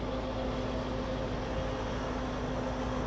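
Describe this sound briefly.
Diesel engines of railway track maintenance machines (a Plasser & Theurer Unimat tamper and a yellow track machine) running steadily: an even hum with a constant pitched drone.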